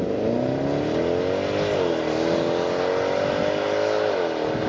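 Mercedes R63 AMG's 6.2-litre V8 accelerating hard: the engine note climbs, drops sharply about one and a half seconds in as the automatic gearbox changes up, climbs again and drops once more near the end.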